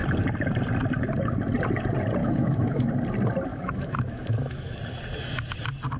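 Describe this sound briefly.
Scuba regulator exhaust bubbles gurgling and rushing, heard underwater through the camera housing.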